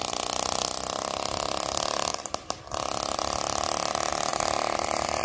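80cc two-stroke bicycle motor kit engine running under way, straight-piped through a flex tube with no muffler. It has a fast, buzzy firing note, which dips briefly a little past halfway and then picks up again.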